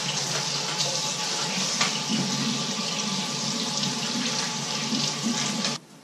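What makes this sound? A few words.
water tap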